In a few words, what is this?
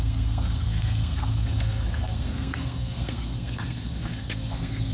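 liquid pouring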